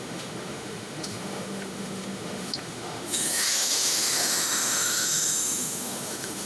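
Baking soda and water fizzing and foaming up in a glass jar as a metal cup is lowered in: a sudden hiss about halfway through that fades over the next few seconds. A single light click comes just before it.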